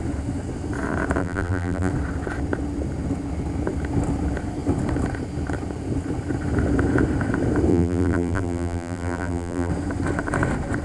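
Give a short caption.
Motorcycle running at road speed, its engine drone mixed with wind rushing over the microphone; the level swells and eases slowly.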